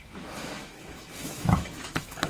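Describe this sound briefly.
Wild boar rooting through loose soil with its snout.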